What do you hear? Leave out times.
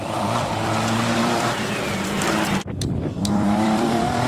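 Off-road rally cars racing past one after another, engines revving hard and easing off through gear changes. The sound cuts abruptly from one pass to the next several times.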